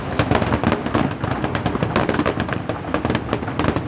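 Aerial fireworks going off: a rapid, irregular run of sharp bangs and crackles.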